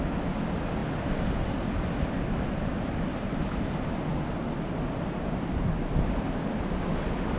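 Ocean surf, a steady wash of breaking waves, with wind on the microphone adding a low, uneven rumble.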